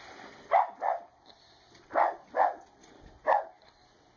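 Dog barking: five short barks, mostly in quick pairs.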